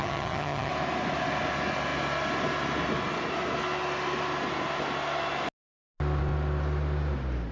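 Compact tractor engine running steadily as it drives with a loaded front-end loader. It drops out for about half a second about five and a half seconds in, comes back louder and lower, then falls in pitch and fades near the end.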